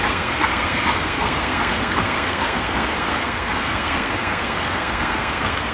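Steam train hauled by a Hunslet 14-inch saddle tank locomotive moving away along the track, a steady rumble and hiss with faint regular knocks, fading out near the end.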